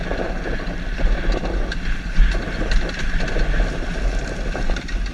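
KTM four-stroke single-cylinder enduro motorcycle running along a rough dirt track, heard from a camera on the bike, with heavy wind buffeting on the microphone. Scattered knocks from the bike over the rough ground come through, one sharper about two and a half seconds in.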